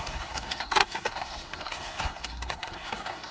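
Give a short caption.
Irregular light clicks and knocks as a plastic centre-console armrest assembly and its screws are handled, while the screws are being put in.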